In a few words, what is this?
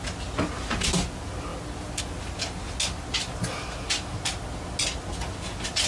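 clicks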